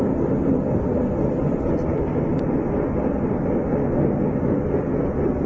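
A steady, low outdoor rumble without distinct events, picked up on a phone filming a large fire at a gas plant from far away.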